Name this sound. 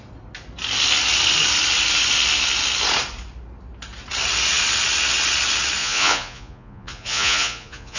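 power ratchet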